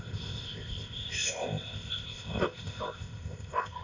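Macaques of a monkey troop giving short squeaks and chirps, with one higher arched call about one and a half seconds in, over a steady high-pitched hum.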